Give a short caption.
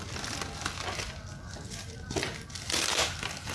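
Plastic wrapping and packing tape on a parcel being handled and peeled off, crinkling and rustling in irregular bursts.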